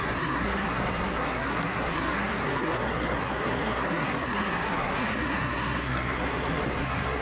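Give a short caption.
Steady road and engine noise of a moving car, heard from inside the cabin.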